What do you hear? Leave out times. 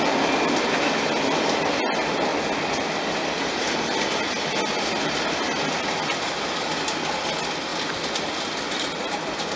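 Märklin gauge 1 tinplate model train, an HR Pacific locomotive pulling two coaches, running on tinplate track. Its metal wheels make a steady clatter.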